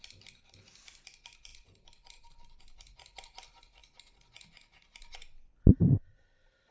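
Utility knife blade scraping hardened polyurethane foam off the head of a Teflon-coated foam gun in quick, rapid strokes. About five and a half seconds in, a single loud dull thump as the gun and knife are handled.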